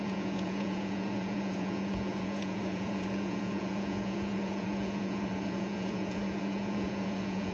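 Steady mechanical hum with a constant low drone; no distinct scraping strokes stand out from it.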